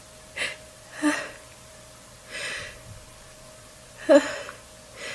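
A woman sneezing wet, snotty sneezes into a tissue: two sharp sneezes, one about a second in and a louder one about three seconds later, with gasping, breathy in-breaths before and between them.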